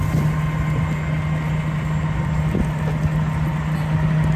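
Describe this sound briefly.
Diesel engine of a Mack Granite garbage truck with a McNeilus rear loader, running steadily.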